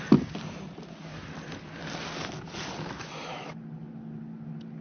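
Handling noise as a bass is laid and held on a plastic measuring board: one sharp knock about a third of a second in, then rustling that cuts off suddenly a little after halfway. A steady low hum runs underneath.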